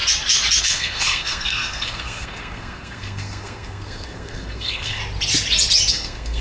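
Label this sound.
budgie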